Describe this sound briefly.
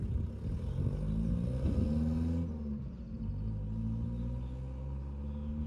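Mazda 1800's four-cylinder engine pulling the car away and accelerating, its pitch rising and dropping several times as it is driven off.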